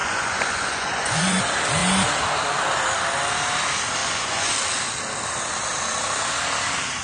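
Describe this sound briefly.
Street traffic passing on a multi-lane road.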